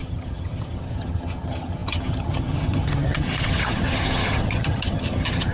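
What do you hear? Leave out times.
Handling noise: scattered light clicks and scrapes over a low, steady rumble.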